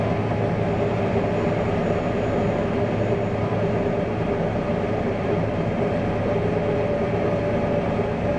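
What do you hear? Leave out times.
Fendt Ideal 7T combine harvester running while harvesting grain: a steady mechanical drone with several held tones and no change in level.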